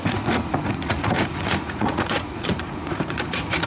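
Plastic CD jewel cases clicking and clacking as a finger flicks along a row of them on a shelf: quick, irregular clicks, several a second.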